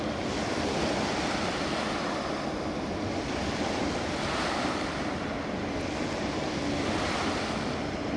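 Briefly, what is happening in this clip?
Small waves washing on a shingle shore, under the drone of an approaching Griffon 12000TD hovercraft's engines and ducted propellers.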